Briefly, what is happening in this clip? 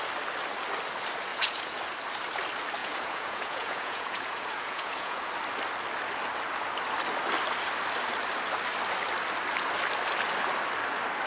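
Small sea waves washing and lapping against shore rocks.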